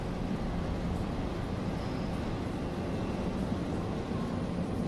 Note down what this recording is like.
A storm drain in the neighborhood dripping after a rainstorm. A train comes by, cars pass the bend in the road where the drain is located, and a repair person for the apartment complex passes the recorder multiple times. Other people in the neighborhood also passed behind the recorder, which resulted in footsteps on the recording. Recorded with a Tascam Dr-100mkiii and a wind muff.